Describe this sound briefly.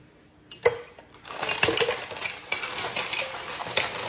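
Ice and coffee going into a glass mason jar: a few knocks and clinks.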